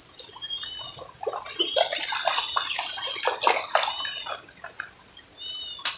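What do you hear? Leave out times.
Swamp ambience.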